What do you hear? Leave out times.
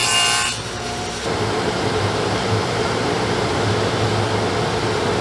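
Delta table saw with a dado stack cutting dados and rabbets in plywood.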